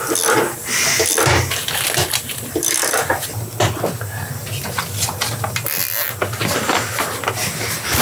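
Handling noises: scattered light clicks, rubs and rustles of hands fastening a loose tail-light cable under a motorcycle's rear fender, with a brief high hiss about five and a half seconds in.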